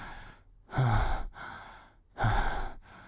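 A man's heavy, sighing breaths: three long breaths, each followed by a shorter one, the second and third opening with a low groan.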